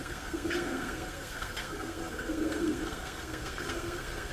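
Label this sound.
pigeon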